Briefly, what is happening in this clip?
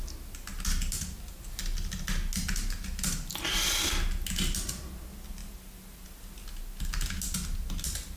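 Computer keyboard typing: irregular runs of keystrokes with short pauses between words and lines, over a steady low hum.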